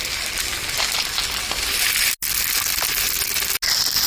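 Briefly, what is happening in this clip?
Parotta dough sizzling and crackling on a hot flat dosa griddle.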